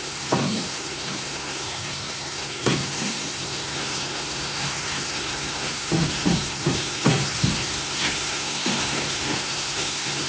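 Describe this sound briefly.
Chopped onions and tomatoes sizzling steadily in oil in a wok.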